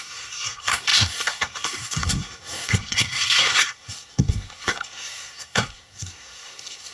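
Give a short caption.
Tearing and crinkling of wrapping, with scattered clicks and knocks.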